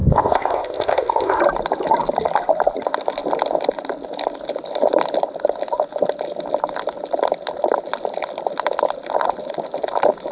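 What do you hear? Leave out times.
Underwater sound on a coral reef: a dense, irregular crackle of countless tiny clicks, the reef noise of snapping shrimp.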